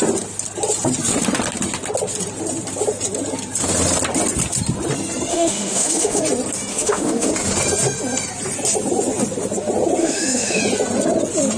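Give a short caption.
A flock of Moradabadi bhure domestic pigeons cooing, several birds at once in steady overlapping calls.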